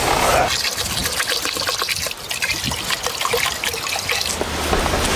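Water trickling and splashing in a pot as rice is washed by hand.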